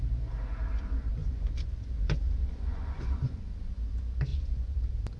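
Flat-blade screwdriver turning a slotted screw into a vise's steel jaw plate: short scraping turns and about four sharp metallic clicks, over a low rumble.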